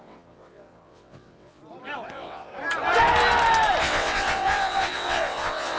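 A few scattered voices, then about three seconds in, loud shouting and cheering from several people at once as a goal is scored in an amateur football match, carrying on to the end.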